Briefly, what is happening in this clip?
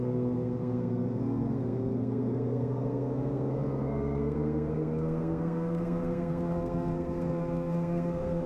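Kawasaki ZX-25R's 250cc inline-four engine running at moderate revs under way, heard from the rider's seat. Its pitch rises and falls slowly several times as the throttle is opened and eased.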